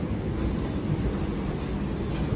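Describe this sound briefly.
Steady running noise of a moving vehicle, a low rumble and hiss with a faint high-pitched whine held steady over it.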